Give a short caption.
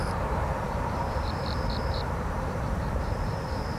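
Steady low rumble of a distant jet airliner's engines after landing, with an insect in the reeds calling over it.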